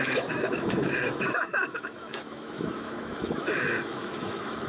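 Men laughing and chuckling, with wind rumbling on the microphone.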